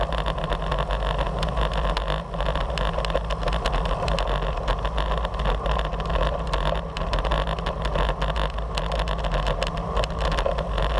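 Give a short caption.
Steady wind rush and rumble on a bike-mounted camera's microphone at racing speed, mixed with the hiss of tyres on a coarse road surface.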